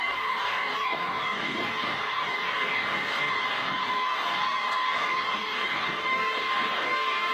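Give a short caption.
Massey Ferguson 6180 loader tractor's diesel engine running.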